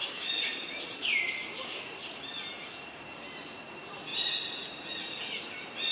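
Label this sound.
birds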